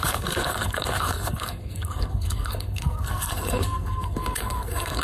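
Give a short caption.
Crunching and chewing of a crispy baked snack, close to the microphone, mixed with tearing and crinkling of a foil snack packet and a plastic bag. The sound is a dense run of sharp crisp crunches.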